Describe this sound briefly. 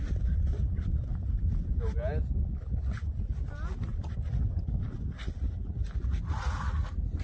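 Steady low wind rumble on the microphone.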